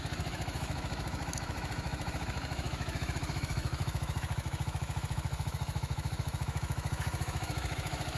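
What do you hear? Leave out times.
BMW G 310 GS single-cylinder engine idling steadily in neutral.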